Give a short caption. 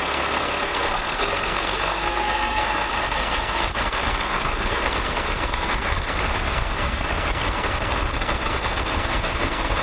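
Caterpillar C7 inline-six diesel engine of a 2007 Ford F750 idling steadily.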